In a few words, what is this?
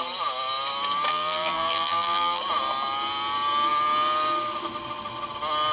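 motorcycle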